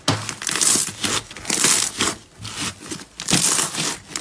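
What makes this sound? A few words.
slime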